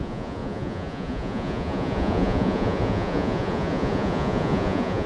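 Sea surf washing up a sand beach and running back, the strong surf left by a passing typhoon. It swells to its loudest about halfway through and eases off near the end.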